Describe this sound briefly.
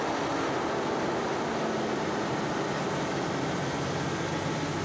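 A car engine idling.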